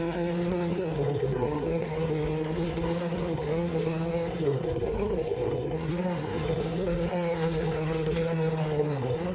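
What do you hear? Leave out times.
A motor's steady pitched hum with a whiny overtone, from the vehicle carrying the camera while it follows the board. Its pitch dips and rises gently several times as the speed changes.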